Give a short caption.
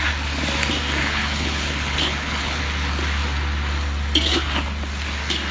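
Star gooseberries being tossed and mixed by hand with sugar in a metal pot: a steady rustling rush of the fruit, with scattered clicks of berries knocking against the metal, over a low steady hum.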